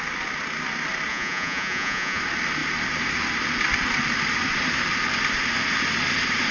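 Racing kart engine at high revs, pulling hard from the start of a heat, heard from a camera mounted on the kart with wind on the microphone. It grows gradually louder.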